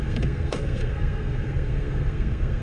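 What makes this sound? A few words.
wrench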